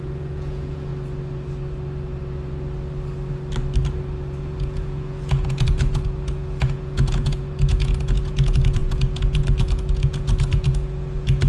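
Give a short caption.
Computer keyboard typing: a few separate key clicks.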